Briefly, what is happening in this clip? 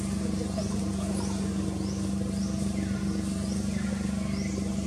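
Outdoor ambience.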